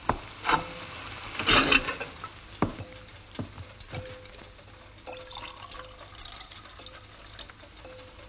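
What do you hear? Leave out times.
Kitchen sounds of making tea.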